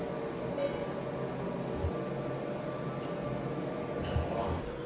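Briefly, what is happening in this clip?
Busy noodle-shop ambience: clinks and knocks of steel bowls, ladles and crockery over a steady hum and indistinct voices in the background.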